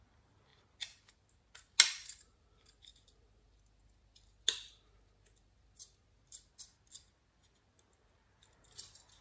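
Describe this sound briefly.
Scattered clicks and taps of a laptop cooling fan and copper heat-pipe heatsink being handled and taken apart by hand, with some soft rustling between.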